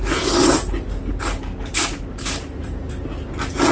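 A person slurping rice vermicelli noodles eaten by hand and sucking noodles off the fingers: a string of short, breathy slurps with pauses between them, the biggest about half a second in and near the end.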